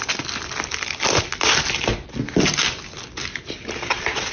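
Clear plastic film on a rolled diamond painting canvas crinkling as hands handle and unroll it: irregular rustles, with a few louder crackles in the middle.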